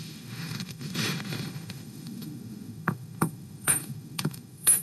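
A flint core being struck in Levallois knapping: about five sharp, clinking strikes in the last two seconds, the loudest two about a second apart.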